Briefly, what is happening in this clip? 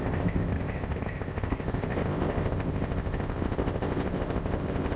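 Performance powerboat engines running at speed: a steady, dense engine noise made of rapid pulses.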